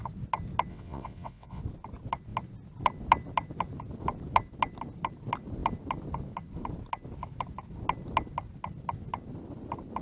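Rapid, regular clicking, about four clicks a second, over a steady low rumble.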